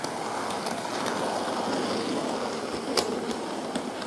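Model steam locomotive, the Bachmann BR Standard Class 4 No.75069, running along the track: a steady whirr and rumble of its motor and wheels that swells and then eases off as it passes, with a few sharp clicks, the loudest about three seconds in.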